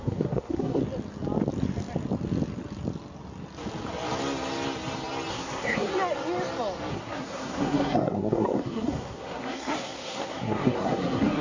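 The four-stroke YS 150 glow engine of a Hangar 9 Showtime 90 radio-control plane in flight overhead. Its drone swings up and down in pitch as the plane manoeuvres, and holds steady near the end. Uneven rumbling wind noise runs beneath it.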